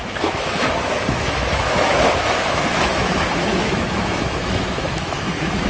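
Small sea waves washing and splashing against the rocks at the water's edge, with wind buffeting the microphone.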